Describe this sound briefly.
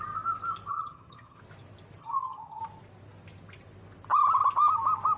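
Zebra dove (perkutut) singing.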